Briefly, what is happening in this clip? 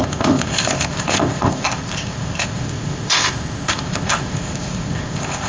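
Irregular small metal clicks and clinks of a screwdriver and loose screws being worked around the distributor of a 1941 Harley-Davidson Knucklehead engine.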